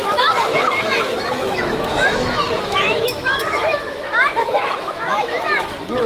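A crowd of young children talking and shouting at once, many high voices overlapping without a break.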